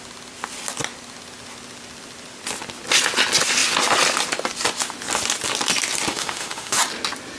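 Clear plastic zip-top bags crinkling as they are handled, with a couple of brief crackles early on. From about two seconds in there is dense, continuous crinkling that stops shortly before the end.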